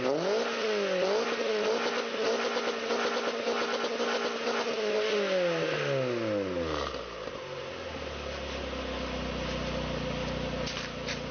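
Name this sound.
car engine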